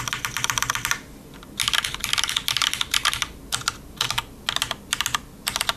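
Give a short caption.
Typing on a full-aluminium GHS.RAR mechanical keyboard with lubed Hyperglide Cherry MX Black linear switches, a full aluminium plate and GMK keycaps: runs of fast keystrokes in bursts with short pauses between them.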